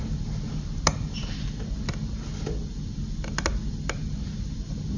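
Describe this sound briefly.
A steel hand cutting instrument scraping and chipping at a plastic typodont molar during a cavity preparation. It makes irregular sharp little clicks, sometimes in quick clusters, over a steady low hum.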